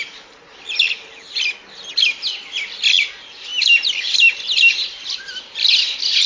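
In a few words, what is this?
birds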